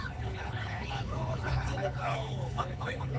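Several people talking over one another in lively chatter, with a steady low drone underneath.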